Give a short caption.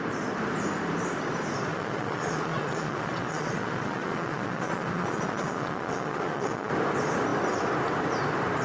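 Outdoor insect ambience: many short, quickly repeated high chirps over a steady hiss.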